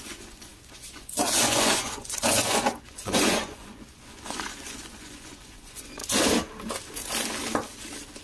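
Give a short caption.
Hands crushing and squeezing clumps of gym chalk over a bed of chalk powder: irregular crunching and crumbling bursts, with soft powdery rustling between them.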